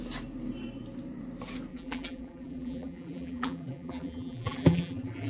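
Metal fork and spoon clicking and scraping lightly against a ceramic bowl while cutting up dumplings in soup, over a steady low hum. One louder knock about five seconds in.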